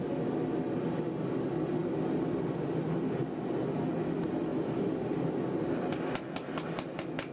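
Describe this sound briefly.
Forge running steadily.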